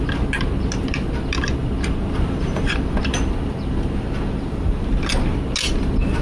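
Small scattered clicks and taps of metal mounting brackets being handled and fitted onto an AIO liquid cooler's pump head, with one louder sharp click about five and a half seconds in.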